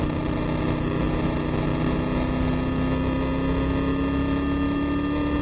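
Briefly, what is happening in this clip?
Race car engine heard from inside the cockpit, held under load as the car accelerates. Its pitch climbs slowly and steadily, with heavy wind and road noise throughout.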